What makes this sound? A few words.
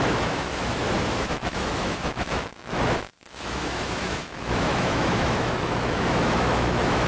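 radio static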